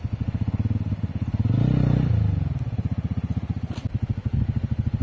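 Off-road motorcycle engine running at low revs with even exhaust pulses. The revs rise briefly about one and a half seconds in, then settle back.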